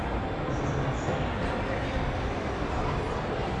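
Steady background din of a busy indoor arcade: a mix of distant voices and game-machine noise, with no distinct dart hit standing out.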